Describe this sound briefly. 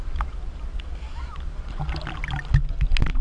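Sea water sloshing and splashing against a waterproof action camera held at the surface while swimming.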